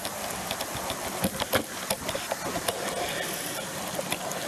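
Ride noise of a Brompton folding bike on wet pavement in the rain: a steady hiss with frequent irregular clicks and rattles.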